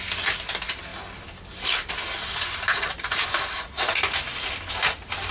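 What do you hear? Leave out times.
Scissors cutting through clear cellophane florist's wrap, with irregular snips and the plastic crinkling and crackling as it is handled.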